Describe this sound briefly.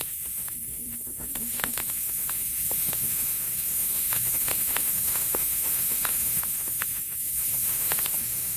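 Freezing rain and sleet falling at night.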